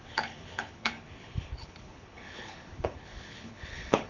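A handful of sharp, irregular metal clicks and taps from hand tools and fittings being handled on an air compressor's head, with a couple of duller knocks between them; the sharpest click comes near the end.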